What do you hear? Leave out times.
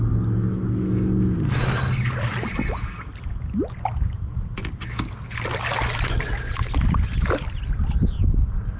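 Water sloshing against a fishing kayak, with knocks and clicks from the hull and gear.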